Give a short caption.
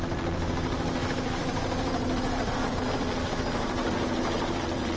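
Light helicopter flying low overhead.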